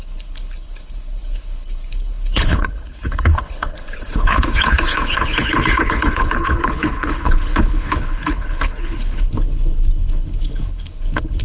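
A speargun fired underwater: one sharp crack about two and a half seconds in. Then, for about five seconds, a rapid rattling run of clicks with a steady whine under it as the speared amberjack pulls the shooting line out, over a constant low underwater rumble.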